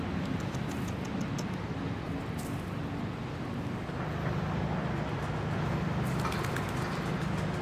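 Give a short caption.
Steady outdoor rumble of distant road traffic.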